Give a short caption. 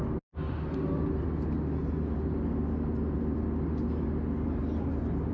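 Steady jet engine and airflow noise of an Airbus A320-232 with IAE V2500 engines, heard from the passenger cabin, with a low steady hum.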